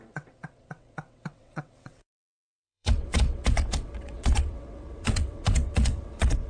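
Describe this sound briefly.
Typing on a computer keyboard.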